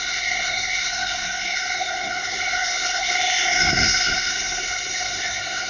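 Hubsan H107D micro quadcopter flying: the high-pitched whine of its four small coreless motors and propellers, wavering in pitch as the throttle changes. A brief low thump comes about three and a half seconds in.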